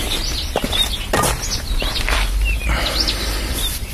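A spade digging into damp soil, with one sharp strike of the blade about a second in and a few softer ones. Small birds chirp in the background.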